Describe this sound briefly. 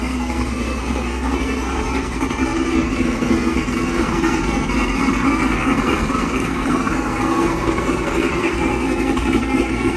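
Cammed GMC Sierra's V8 idling steadily while it warms up after a cold start.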